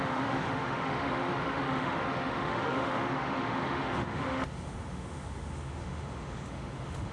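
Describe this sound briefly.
Engine of an anchor-handling work boat running steadily with a humming tone.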